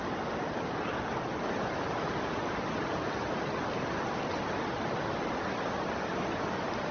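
River water flowing steadily, an even rushing noise with no breaks.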